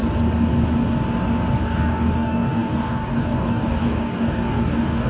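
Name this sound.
machine hum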